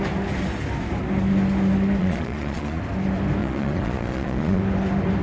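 Construction machinery running during a concrete slab pour: a steady mechanical drone whose hum swells and fades every second or so.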